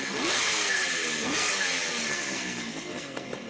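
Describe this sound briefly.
1972 Kawasaki H2 750's three-cylinder two-stroke engine idling.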